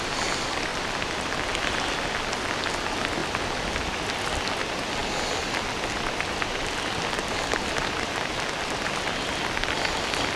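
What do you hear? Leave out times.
Steady rain falling on lake water around a kayak, an even hiss with scattered sharper ticks of individual drops.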